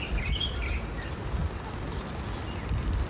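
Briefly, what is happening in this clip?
Open-air background: a steady low rumble.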